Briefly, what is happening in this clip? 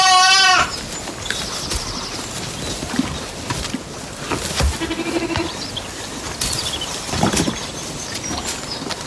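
Zwartbles lambs bleating: four separate calls, two faint and two clear.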